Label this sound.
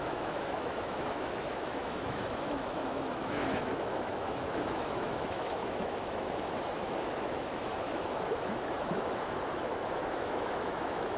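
river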